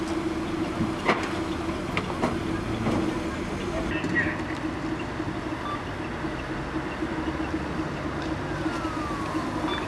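A fire engine's motor running with a steady drone, with a few sharp clicks and knocks over it.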